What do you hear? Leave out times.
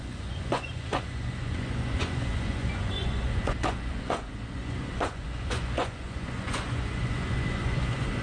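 Meat cleaver chopping through roast poultry on a cutting board.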